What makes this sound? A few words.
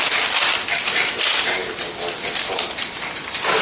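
wrapping paper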